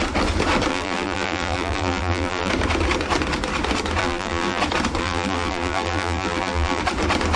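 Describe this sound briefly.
Spiral coil whisk beating thin martabak batter in a metal pan.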